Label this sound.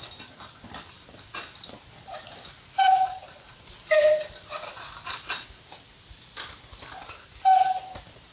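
cuckoo bellows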